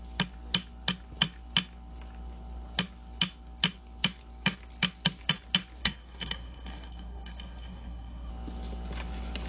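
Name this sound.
ice tapping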